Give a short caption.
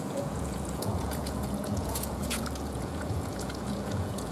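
Hot oil sizzling in a frying pan as river-worm fritters fry: a steady hiss with scattered crackles.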